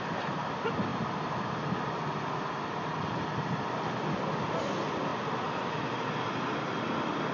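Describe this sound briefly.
Fire truck's diesel engine running steadily while the aerial ladder is worked from the turntable.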